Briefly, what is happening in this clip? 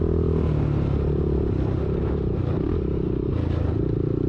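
Honda TRX400EX ATV's single-cylinder four-stroke engine running while riding a trail, its pitch rising and falling again and again as the throttle is worked.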